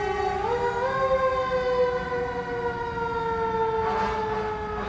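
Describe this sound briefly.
Fire engine siren wailing loudly with a slowly falling pitch.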